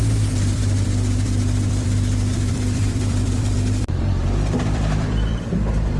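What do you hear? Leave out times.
Engine of a Sherp-type amphibious all-terrain vehicle heard from inside its cab as it swims across a lake, running steadily.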